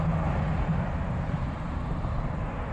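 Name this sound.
engine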